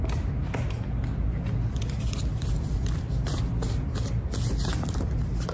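Cards being shuffled and handled: faint, scattered snaps and rustles over a low, steady hum.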